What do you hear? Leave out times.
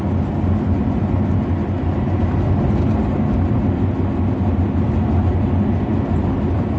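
Car interior driving noise.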